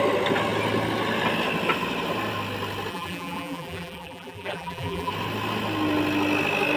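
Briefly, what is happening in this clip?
JCB backhoe loader's diesel engine running close by.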